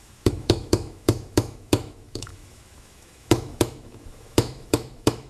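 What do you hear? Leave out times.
Hammer tapping down a brass rivet made from a spent .22 shell, setting it through flatware jewelry on an anvil.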